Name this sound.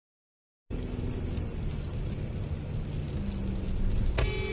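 car horn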